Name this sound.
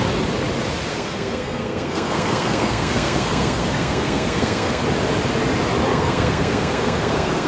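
swimmers splashing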